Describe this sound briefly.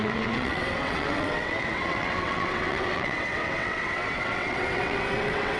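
Porsche GT3 Cup race car's flat-six engine heard from inside the cockpit under racing load.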